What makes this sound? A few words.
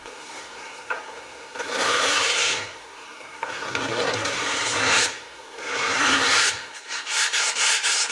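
sandpaper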